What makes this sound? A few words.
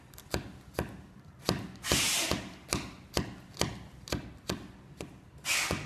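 fire starter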